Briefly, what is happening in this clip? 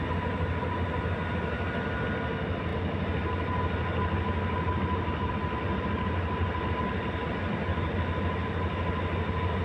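A tugboat's diesel engine running steadily, giving a constant drone with a steady hum that holds the same pitch and level throughout.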